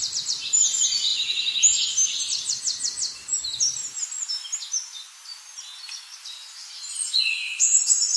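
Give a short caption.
Songbirds singing.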